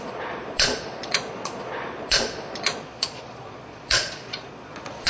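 Sharp metallic clicks of a torque wrench tightening the bolts that join a Grundfos 300S submersible pump end to its motor: four loud clicks about a second and a half apart, with fainter ticks between them.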